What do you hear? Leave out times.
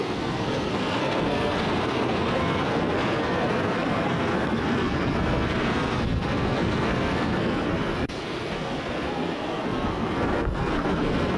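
Storm surf washing onto a beach as a steady rush, with wind buffeting the microphone.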